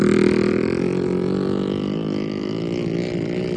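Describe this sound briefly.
Small motorcycle engines revving up and down under load as they haul sacks of unhulled rice through sticky mud, the pitch rising and falling.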